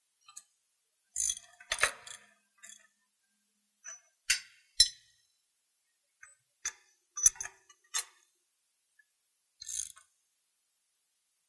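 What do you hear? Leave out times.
Scattered metallic clicks and clinks of a wrench working the steel nuts and cross-connection bolts of a NUVALOY pipe expansion joint as they are tightened. The strikes come irregularly.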